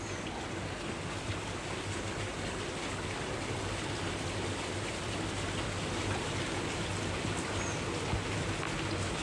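Steady rain falling on leafy shrubs, an even hiss with a few sharper drop strikes, the loudest about eight and a half seconds in.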